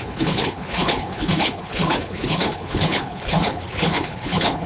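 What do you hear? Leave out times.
Old Ruston Hornsby stationary diesel engine running steadily with an even, rapid beat.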